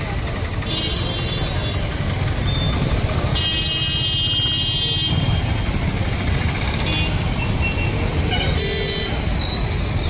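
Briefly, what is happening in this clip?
Street noise of a crowd and traffic: a steady low rumble with a mix of voices, broken by vehicle horns honking several times.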